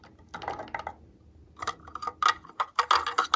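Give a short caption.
Plastic lip gloss packaging being handled: a few sharp clicks.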